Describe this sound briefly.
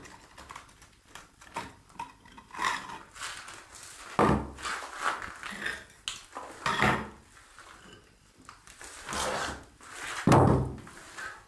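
Hammer striking a cold chisel to chip old ceramic tiles off the floor.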